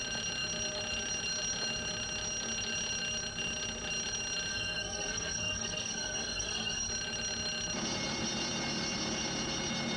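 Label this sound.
alarm bell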